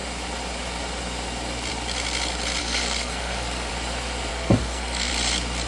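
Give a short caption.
Electric grinder running steadily, with a metal part pressed to the wheel in about six short grinding bursts of harsh hiss, the part being ground down to fit flush. One sharp click comes late on.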